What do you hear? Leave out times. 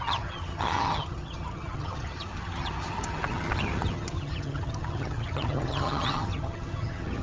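Domestic fowl calling: scattered short honking and clucking calls, some in quick runs.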